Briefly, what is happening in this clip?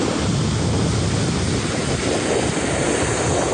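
Small sea waves breaking and washing up a sandy beach in a steady surf wash, with wind buffeting the microphone.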